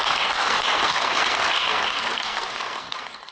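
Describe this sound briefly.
Audience applauding, many hands clapping together.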